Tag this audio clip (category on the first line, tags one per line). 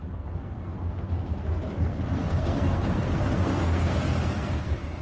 Sound effects > Vehicles
vehicle
transportation
bus